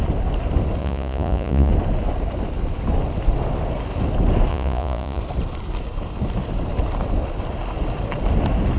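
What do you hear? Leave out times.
Wind buffeting the microphone of a handlebar-mounted camera on a moving mountain bike, over the rumble of the bike's tyres rolling on a dirt trail. The noise swells and dips as the ride goes on.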